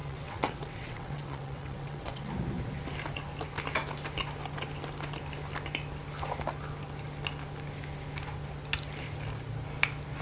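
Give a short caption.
Close-up chewing and biting of a mouthful of linguine, with scattered small wet clicks, over a steady low hum.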